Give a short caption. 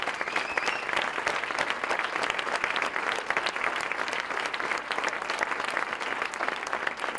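Audience applauding, many hands clapping together.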